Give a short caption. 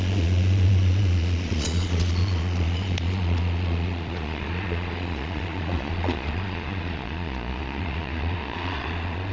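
Class 175 diesel multiple unit drawing away along the platform, its engines giving a low drone that fades steadily as it recedes, with a thin high whine that dies away and a few short clicks from the wheels on the rails.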